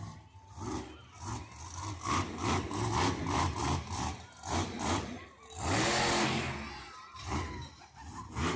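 Monster truck engine revved in a run of short, quick throttle bursts, then held wide open in one louder, longer surge about five and a half seconds in.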